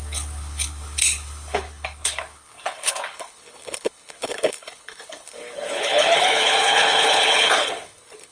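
Singer electric sewing machine running for about two seconds near the middle, its motor speeding up and slowing as it stitches cloth, with a few light clicks around it. Before that, a handful of sharp snips from shears cutting fabric.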